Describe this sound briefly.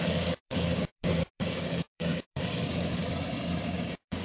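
Kubota combine harvester's diesel engine running steadily under load as it cuts rice, growing fainter as the machine moves away.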